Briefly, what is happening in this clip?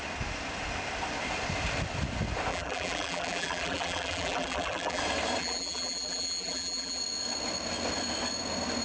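Orange KiHa 40-series diesel railcar pulling into the station and slowing to a stop: a low diesel engine rumble runs under rising wheel-on-rail noise with a few knocks.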